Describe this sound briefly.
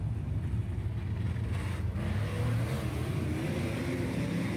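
A pack of dirt-track race cars' engines running together in a loud, steady rumble.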